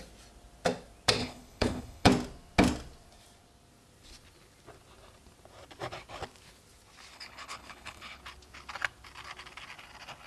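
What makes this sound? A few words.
hand saw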